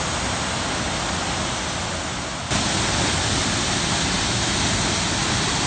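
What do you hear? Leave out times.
Waterfall.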